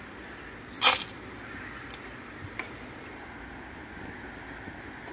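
Chopped nuts tipped onto a wooden bird-feeder tray: one short scattering clatter about half a second in, then a few light clicks as pieces settle, over a steady background noise.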